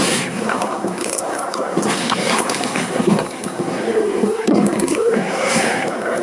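Hand-eating sounds: chewing and the soft squelch of fingers mashing rice and fish curry on a plate, with small clicks throughout. One sharp knock comes about three-quarters of the way through.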